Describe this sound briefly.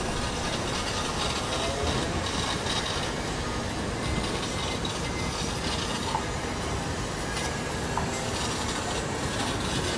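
Steady mechanical rumble and rattle from a 1929 Sentinel steam waggon, heard from inside its cab, with a few faint clicks.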